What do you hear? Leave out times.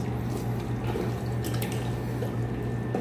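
Hands squishing and mixing raw chicken pieces in a liquid marinade in a steel pot: wet squelching with scattered small clicks, over a steady low hum.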